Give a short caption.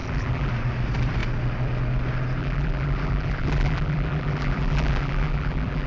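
Car engine under hard acceleration, heard from inside the cabin over loud road and wind noise.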